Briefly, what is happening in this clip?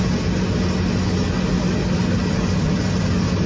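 Steady room background hum with an even hiss, no change throughout.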